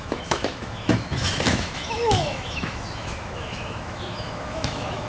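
A basketball thudding a few times on a stone patio in the first second or so, then a short voice calling out.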